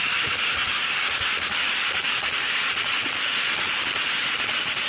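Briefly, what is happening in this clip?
N-gauge model train running past on plastic viaduct track.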